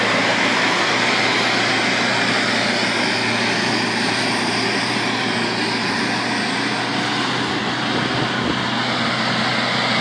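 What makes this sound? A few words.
jeep engine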